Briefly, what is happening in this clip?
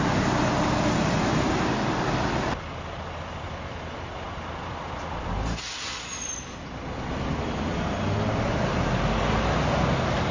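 Busy road traffic passing the roundabout: a steady rush of tyres and engines that swells as vehicles go by.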